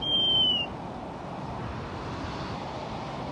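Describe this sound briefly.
A hawk calling.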